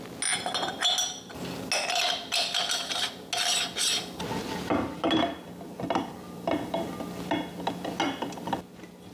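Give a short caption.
Metal parts of a Kenwood stand mixer's meat-grinder attachment clinking and knocking against each other and the mixer as the grinder is fitted together and mounted.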